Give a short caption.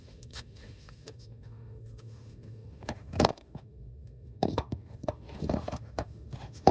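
Newspaper crinkling and masking tape being pulled off the roll and torn as a brake caliper is masked off for painting.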